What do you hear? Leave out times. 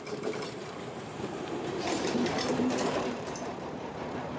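Uerdinger diesel railbus passing close by: its underfloor diesel engine running with a steady hum, and its wheels clicking over the rails.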